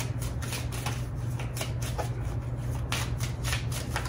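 A deck of cards shuffled by hand: a quiet, uneven run of short card flicks.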